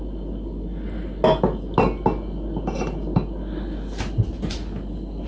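Stainless steel thermal mug and plastic filter cup clinking and knocking as they are handled, fitted together and set down. A cluster of sharp, ringing clinks comes about one to two seconds in, the first the loudest, followed by several lighter knocks.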